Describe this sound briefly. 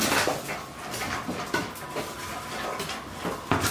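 Demolition handling noise: a large sheet of old plastic lining being pulled and pried off a wooden wall and ceiling with a pry bar, with irregular crackling, scraping and knocks.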